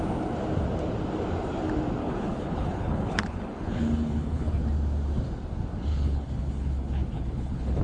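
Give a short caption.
Open-air ambience of a low rumble of wind on the microphone.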